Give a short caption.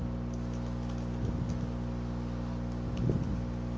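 Computer keyboard typing: faint scattered key clicks over a steady low electrical hum.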